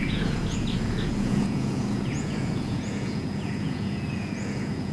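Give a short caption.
Outdoor nature ambience.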